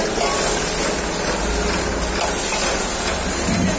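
Food sizzling steadily as it fries, with a couple of sharp clicks about two and a half seconds in.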